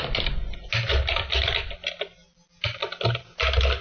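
Typing on a computer keyboard: quick runs of key clicks, with a short pause a little after the middle.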